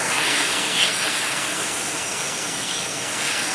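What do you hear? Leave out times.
Vacuum cleaner running on carpet: a steady motor whine under a rush of suction that swells and fades as the head is pushed back and forth over the pile.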